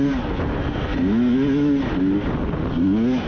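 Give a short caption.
Dirt bike engine revving up and down over and over as it is ridden along a rough trail.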